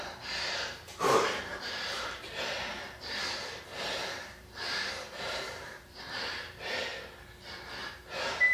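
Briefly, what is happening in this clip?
A man breathing hard and rhythmically.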